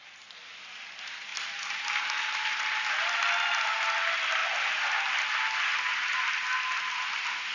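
A large audience applauding, with a few voices calling out. It swells over the first two seconds, holds steady, and dies down just before the end.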